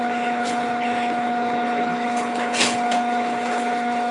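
Electric hand dryer running: a steady blowing drone with a fixed hum, switched on with a click just before and cutting off shortly after. A brief rustle about two and a half seconds in.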